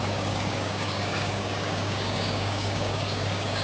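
Steady splashing and trickling of water circulating through a saltwater aquarium, with a low, steady pump hum underneath.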